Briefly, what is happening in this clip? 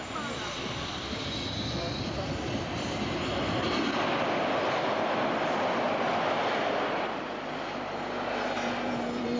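Engine of a small yellow ride-on kart running on a race track, mixed with voices from the crowd or a loudspeaker.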